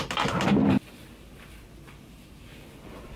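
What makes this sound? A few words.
movement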